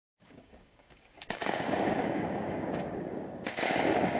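Two shotgun shots about two seconds apart, over a steady rushing noise, with a few fainter sharp cracks after the second shot.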